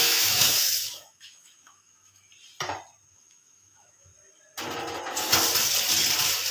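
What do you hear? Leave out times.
Kitchen tap running into a stainless steel sink while a wooden spatula is rinsed under the stream. After a few light knocks.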